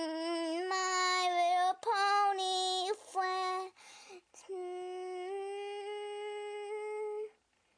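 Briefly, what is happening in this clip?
A child humming a wordless tune in a high voice: long held notes broken by short pauses.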